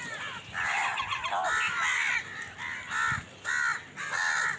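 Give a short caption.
A flock of house crows cawing over and over, short harsh calls overlapping one another as the birds compete for scattered grain.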